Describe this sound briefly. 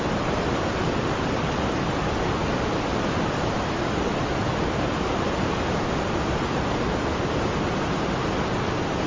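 River water flowing in a steady, unbroken rush.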